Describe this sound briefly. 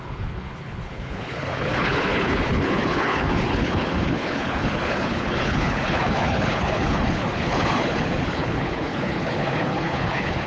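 Bombardier CRJ900 regional jet landing.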